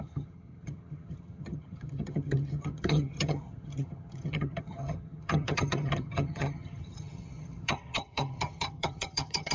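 Metal-on-metal clicking and creaking as a hand wrench is worked back and forth on a SeaStar steering-arm puller, pressing the corroded steering arm off the hydraulic steering cylinder's shaft. The clicks come irregularly, then in an even run of about five a second near the end.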